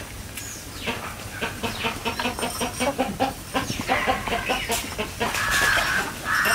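Hens clucking softly while pecking feed from a shallow pan, with many quick taps from their beaks. A few longer, drawn-out clucks come in the second half.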